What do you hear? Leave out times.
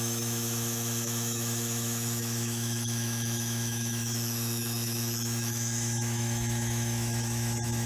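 Pittsburgh 3 CFM two-stage rotary-vane vacuum pump running steadily, its electric motor giving a strong, even hum.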